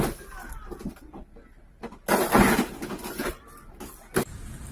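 A car sliding on snow crashes into parked cars: a loud crunch right at the start and a second, longer crunch about two and a half seconds in, then a single sharp knock near the end.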